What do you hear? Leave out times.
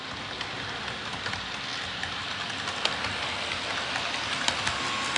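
H0-scale model train running along the layout track: a steady rattling hiss of small wheels on the rails and the running motor, with brief faint whistling squeals now and then.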